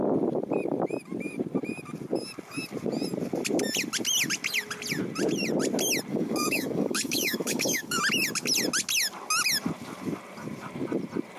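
A dog chewing a squeaky ball, setting off a run of short high squeaks that come thick and fast from about three and a half seconds in, over a low rustling noise.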